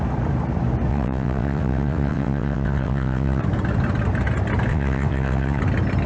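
Steady low rumble of an idling vehicle engine.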